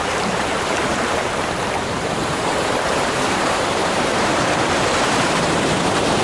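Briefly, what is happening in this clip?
Sea surf.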